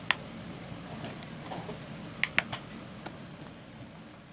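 Plastic rocker switches on a newly wired switch board clicking as they are flipped, in two quick pairs about two seconds apart. Behind them is a steady high trill of crickets.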